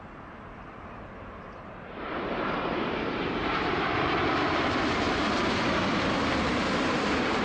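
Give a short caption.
Boeing 787 jet airliner passing low overhead on final approach.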